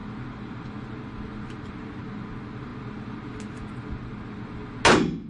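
A single shot from a .40-calibre Glock 22 Gen 4 pistol about five seconds in, sharp and loud with a short echoing tail, over a steady low hum.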